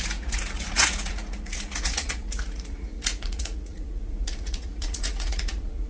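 Small plastic spice sachet being bitten and torn open by hand: a quick run of crackling tears and crinkles that stops about five and a half seconds in.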